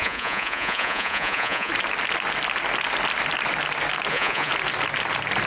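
Crowd applauding steadily as an honoured team member is called up.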